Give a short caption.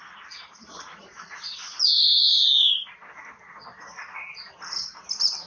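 European greenfinch singing.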